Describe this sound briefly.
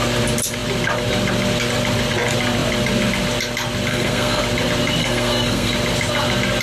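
Electric motor of a belt-driven snap-button press running with a steady hum, under scattered sharp metal clicks and taps from hand tools on the press's setting head.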